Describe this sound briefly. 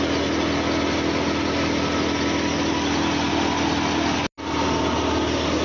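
Miniature model thresher machine running steadily, its small motor and belt-driven drum giving a constant mechanical hum with a few held tones.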